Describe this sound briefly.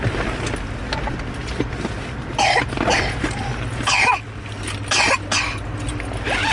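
Rustling, clicks and knocks of bags and gear being handled inside a car, over a steady low hum.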